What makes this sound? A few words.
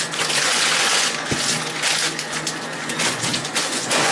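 card sleeves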